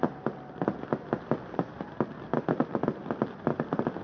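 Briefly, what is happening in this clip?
Fireworks going off in a dense, unbroken barrage.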